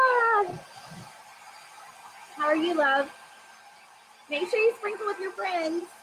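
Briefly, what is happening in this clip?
Handheld hair dryer blowing on a freshly painted wooden cutout to dry the paint.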